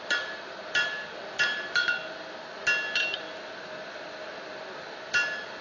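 Ball-peen hammer striking a red-hot steel bar on a cast steel anvil, forging the taper of a chisel. About eight ringing blows at an uneven pace, roughly one every two-thirds of a second, with a pause of about two seconds before the last one near the end.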